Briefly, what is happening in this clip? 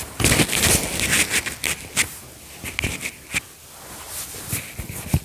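Handling noise.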